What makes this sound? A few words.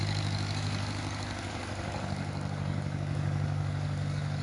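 tractor engine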